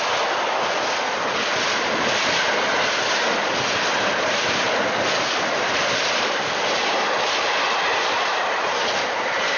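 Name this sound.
freight train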